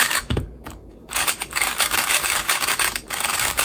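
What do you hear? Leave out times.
Gan 12 Maglev UV 3x3 speedcube being turned fast.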